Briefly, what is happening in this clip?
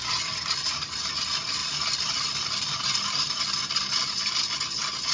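Wire balloon whisk scraping and clinking against the sides and bottom of a metal pot as coconut milk is whisked to dissolve sugar and salt.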